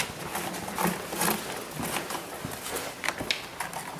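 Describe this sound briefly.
Scattered knocks, clicks and clatter of tools and a metal straightedge being handled against a snowmobile's skis and track on a concrete floor.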